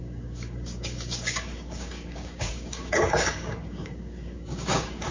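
Dry rustling and rubbing as red pepper flakes are crumbled between the fingers and sprinkled over frying eggs, with two louder brief rustles about two and a half and four and a half seconds in.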